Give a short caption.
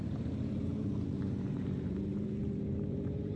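A group of motorcycles riding past, engines running loud and steady.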